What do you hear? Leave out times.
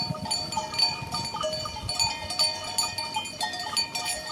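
Many bells on a grazing flock of sheep and goats clinking and ringing at many different pitches, on and off throughout.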